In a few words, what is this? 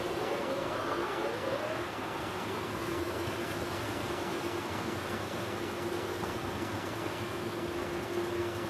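car wash dryer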